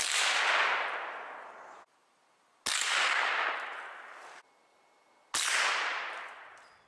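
Three shots from a Savage A22 .22 rifle, about two and a half seconds apart. Each sharp crack is followed by a fading rush of noise that cuts off abruptly.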